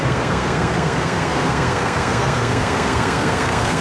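Rubber-tyred Montreal Metro train running into the station alongside the platform: a steady, loud rush of noise with a deep rumble underneath.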